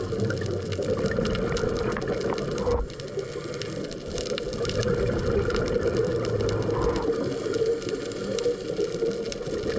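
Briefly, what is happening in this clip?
Muffled underwater rumble of water rushing past a diver's camera in its waterproof housing, carried along in a drift-dive current.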